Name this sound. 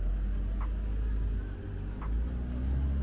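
vehicle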